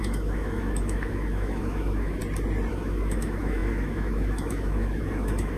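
A handful of faint computer mouse clicks at irregular intervals, some in quick pairs, over a steady low electrical hum.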